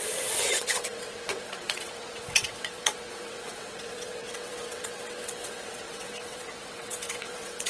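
Cordless drill briefly driving a hose-clamp screw tight around a glass mason jar, a short burst about half a second long near the start. It is followed by scattered clicks and taps of glass and metal as the jars are handled and another clamp is turned with a screwdriver, with a faint steady hum underneath.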